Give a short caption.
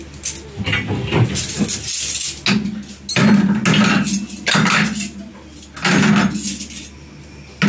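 Plates, glasses and cutlery clinking and clattering in irregular knocks as dishes are handled and put away from a wire dish rack.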